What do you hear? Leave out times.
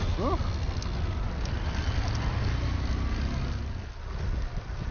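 Wind and road noise on the camera microphone of a moving electric trike, a steady low rumble, with people's voices along the street behind it.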